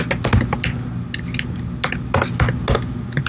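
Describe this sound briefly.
Keystrokes on a computer keyboard while code is entered, coming in irregular short runs with brief pauses. A faint steady low hum runs underneath.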